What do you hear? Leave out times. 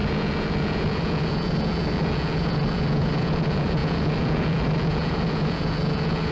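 Syma X5C quadcopter's electric motors and propellers buzzing loudly and steadily, picked up up close by the drone's own onboard camera microphone.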